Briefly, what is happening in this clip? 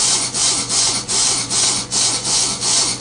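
Homemade rotary-switch coil driver running.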